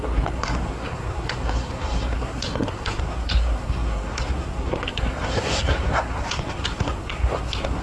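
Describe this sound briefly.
Close-miked chewing and mouth sounds of someone eating fried tilapia and raw vegetables by hand, with many sharp wet clicks and small crunches.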